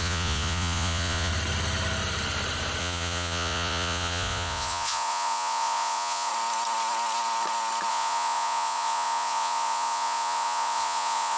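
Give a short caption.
Honda UTV engine started in sub-zero cold.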